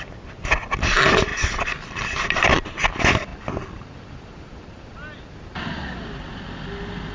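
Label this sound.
car engine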